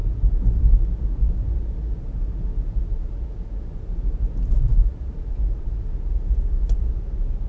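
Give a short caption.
Car driving at city speed, a steady low rumble of road and engine noise that swells now and then.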